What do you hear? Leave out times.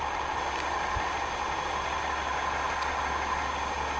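A boat engine idling, heard underwater as a steady, even hum with a deep low drone and a mid-pitched band.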